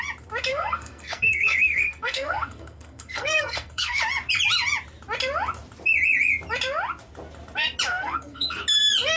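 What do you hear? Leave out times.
Rose-ringed (Indian ringneck) parakeets calling over and over.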